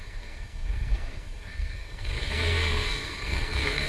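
Motorcycle engine running at low speed on a muddy trail, getting louder and fuller about two seconds in as the throttle is opened.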